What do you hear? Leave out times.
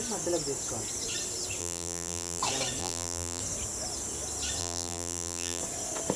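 Outdoor field ambience: a steady high-pitched insect drone throughout, with faint bird chirps and distant voices.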